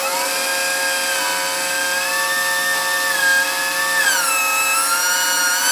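Handheld electric drill running with a small oiled bit boring a pilot hole through a thin steel strip. The motor's whine rises as it spins up at the start, sags lower for a moment a little past halfway as the bit bites into the steel, then recovers and runs steady.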